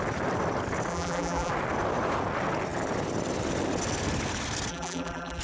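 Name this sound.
wind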